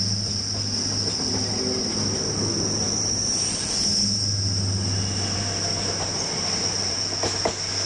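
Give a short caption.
A British Rail Class 60 diesel locomotive's engine running with a steady low hum.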